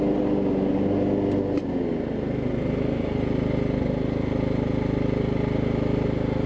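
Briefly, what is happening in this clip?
A Craftsman riding mower's 15.5 hp single-cylinder Kohler Command engine running steadily under way.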